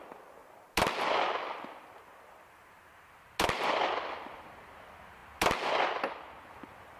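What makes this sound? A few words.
pistol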